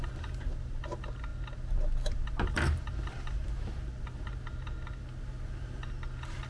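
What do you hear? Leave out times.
Small clicks and rustles of wires and a soldering iron being handled at the bench during soldering, over a steady low hum and a faint regular ticking.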